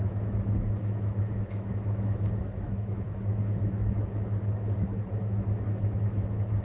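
A steady low hum fills the room, with a few faint snips of scissors cutting a paper feather shape.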